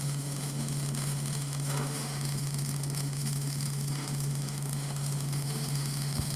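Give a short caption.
Electric arc welding on a broken steel gear shaft: a steady crackle and sizzle from the arc over a low electrical hum, joining the two halves of the shaft.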